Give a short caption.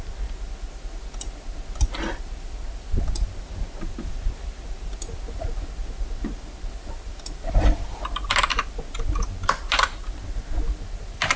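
Typing on a computer keyboard.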